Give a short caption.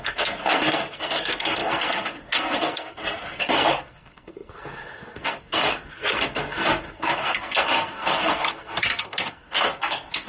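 Hand tools and metal parts clinking, knocking and scraping irregularly against the underside of an ATV as bolts are worked on by hand, in clusters of quick clatter with short pauses between.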